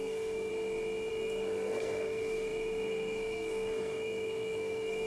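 A steady electrical hum with two high, thin steady tones above it, unchanging throughout. Faint rustles of a cotton handkerchief being unfolded by hand.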